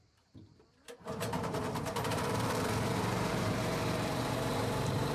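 A small engine on a workboat starts about a second in. Its firing quickly speeds up and then settles into steady running.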